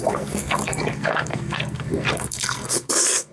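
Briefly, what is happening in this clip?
A person loudly slurping black bean noodles and chewing them wetly, in repeated irregular bouts, with two brief cuts to silence.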